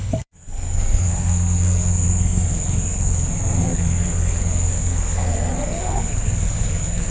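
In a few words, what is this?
chicken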